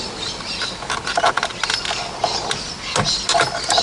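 Small plastic wiring-harness connectors being handled and plugged in behind a steering wheel: light ticks and rustles, with one sharper click a little after three seconds in as a connector latches.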